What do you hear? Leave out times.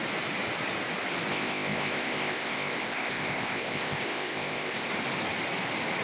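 Muddy floodwater rushing and churning down a swollen stream after heavy rain, a steady rushing noise.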